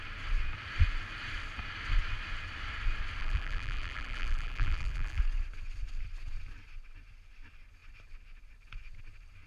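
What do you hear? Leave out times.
Propain Tyee enduro mountain bike rolling fast down a forest trail: a steady rumble and rattle with wind rushing over the helmet camera's microphone.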